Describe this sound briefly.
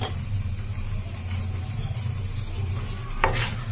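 Whole spices (cumin seeds, dry red chillies, star anise, cinnamon, peppercorns) sizzling gently in hot oil in a non-stick kadai.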